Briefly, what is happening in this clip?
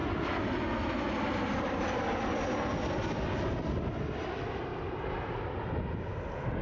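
Airplane passing low overhead.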